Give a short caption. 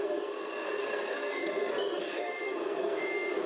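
Reversing beeper of a 1/14-scale RC IVECO 4x4 dump truck.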